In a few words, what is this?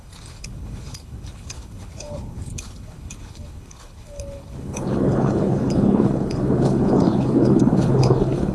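footsteps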